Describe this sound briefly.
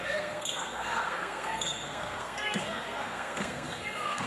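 Gym sound of a basketball game on a hardwood court: a ball dribbling, sneakers squeaking in many short chirps, and a crowd talking in the background of a large hall.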